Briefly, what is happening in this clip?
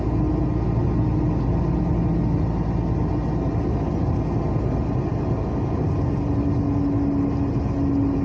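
Truck engine and tyre noise on wet asphalt heard from inside the cab while driving: a steady drone whose engine note slowly drops in pitch over the span.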